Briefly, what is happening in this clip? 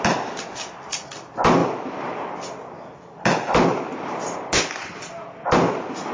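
Gunshots on a shooting range's firing line.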